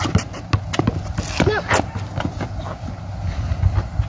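Basketball bouncing on a hard outdoor court, a string of irregular sharp thuds.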